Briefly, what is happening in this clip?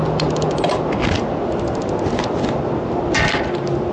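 Small birds at a feeder close to the microphone: scattered sharp taps and clicks of beaks pecking and feet hopping on the feeder.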